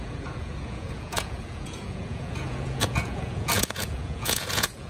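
Electric arc welding on the steel plate of an excavator boom: the arc is struck in short crackling bursts from about three seconds in, with one sharp crack earlier, over a steady low hum.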